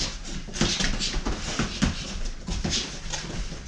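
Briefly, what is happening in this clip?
Two boxers sparring: quick, irregular bursts of sharp breath exhaled with the punches, mixed with glove hits, over a steady low hum.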